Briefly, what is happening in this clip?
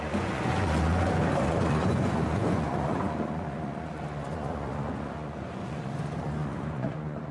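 Fast traffic on a trunk road: vehicles passing one after another, each swelling and fading with tyre noise over a steady low engine drone.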